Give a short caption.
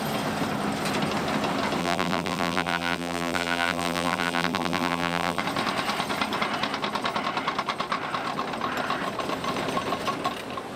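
Heavy diesel engines of a Volvo EC950F excavator and Volvo A60H articulated dump trucks running steadily under load, with a dense, even rapid pulsing throughout.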